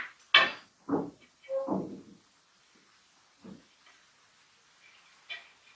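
Cord being pulled through and rubbing against the metal hoop of a handmade dreamcatcher. There are four short scrapes and creaks in the first two seconds or so, then two fainter ones later.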